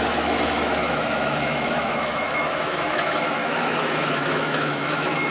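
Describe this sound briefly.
Royal Commercial 18-inch upright vacuum cleaner running steadily on carpet.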